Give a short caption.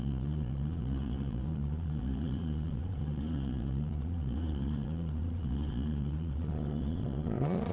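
Drag race car engines idling with an even, lumpy pulse.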